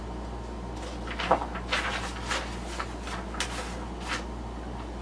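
A run of short rustles and light knocks as the paper assembly instructions are handled, the sharpest about one and a half seconds in, over a steady low hum.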